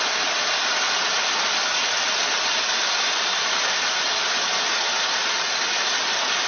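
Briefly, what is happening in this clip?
Rice combine harvester running steadily as it harvests: an even, unbroken engine and machinery noise.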